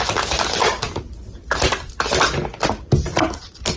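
A tarot deck handled and shuffled by hand: a dense run of rapid card flicks in the first second, then a string of separate sharp card snaps and taps.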